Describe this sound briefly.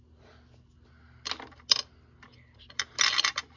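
Handling noise.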